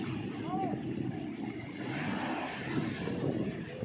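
Motorboat engine running steadily under wind on the microphone, with a short shout about a second in.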